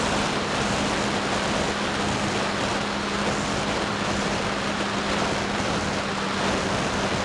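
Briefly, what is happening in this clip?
Onboard sound of a SkyHunter FPV plane in flight: the electric motor and pusher propeller hum steadily under a loud rush of wind, the hum shifting slightly in pitch a couple of times as the throttle changes.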